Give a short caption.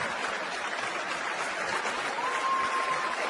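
A live stand-up comedy audience applauding steadily after a punchline.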